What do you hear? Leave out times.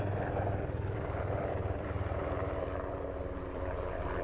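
Military transport helicopter flying low overhead: the main rotor's steady, rapid throb with the turbine engines' whine over it.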